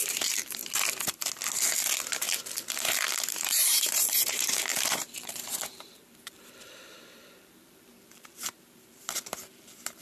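A Topps trading card pack's wrapper being torn open and crinkled for about five seconds. After that it goes much quieter, with a few soft clicks as the cards are handled.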